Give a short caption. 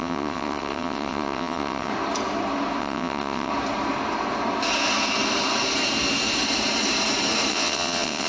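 A loud, dense mechanical-sounding drone that cuts in suddenly and slowly builds.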